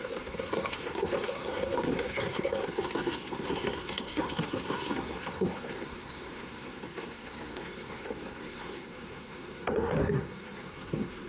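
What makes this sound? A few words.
pouring water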